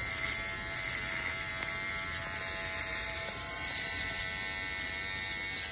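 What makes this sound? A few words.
electric trimmer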